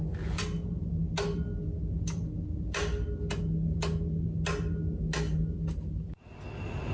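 Footsteps on a hard hallway floor: about ten sharp clicks, roughly one every three-quarters of a second, over a low hum. About six and a half seconds in, the sound cuts to steady street noise with a thin high tone.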